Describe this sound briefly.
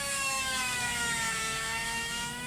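Electric hand planer shaving a wooden board: the motor whines steadily, its pitch sagging each time the blades bite into the wood and climbing again between passes.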